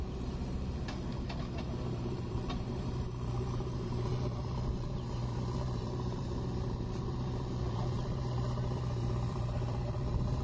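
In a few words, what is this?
diesel engine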